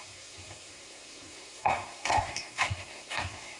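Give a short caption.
Chef's knife chopping bell pepper on a plastic cutting board.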